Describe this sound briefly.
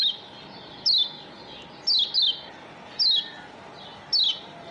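Kecial kuning (Lombok yellow white-eye, Zosterops) calling.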